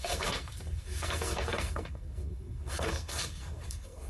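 Soft rustling of paper pattern pieces and fabric being handled on a table, three brief scrapes over a low steady hum.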